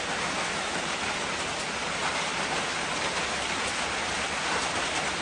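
Steady, even hiss of background noise, like rain, with no distinct knocks or clinks.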